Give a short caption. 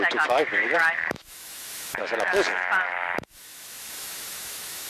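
Aircraft radio hiss and static between ATC transmissions, heard through the cockpit intercom audio.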